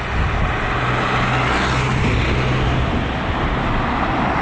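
A car passing on the street, its engine hum and tyre noise rising to a peak about two seconds in and then fading, over steady traffic noise.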